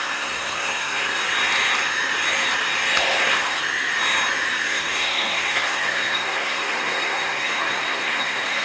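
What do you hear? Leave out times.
Corded stick vacuum cleaner running steadily with a constant high whine, its floor nozzle being pushed back and forth across foam floor mats.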